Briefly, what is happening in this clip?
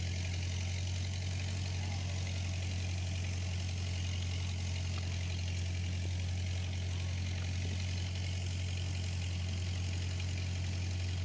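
Fishing boat's engine running steadily, a deep, even drone that holds throughout.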